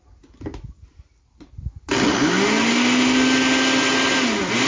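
Britânia countertop blender switched on about two seconds in, its motor spinning up with a rising whine and then running steadily, dipping briefly near the end and picking up again. The jar is packed with firm pineapple chunks and no water. A few light knocks come before it as the jar is seated on the base.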